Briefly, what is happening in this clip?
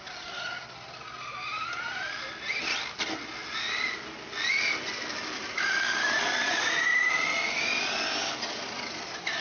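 Electric RC short course truck's motor whining up and down in repeated throttle bursts, a rising whine with each burst of speed and a falling one as it slows. Its 2.8-inch tyres make a rough noise on the concrete driveway.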